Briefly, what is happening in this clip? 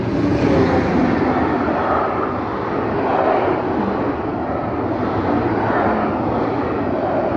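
Rolling-highway freight train of road semi-trailers on low rail wagons passing close by at speed.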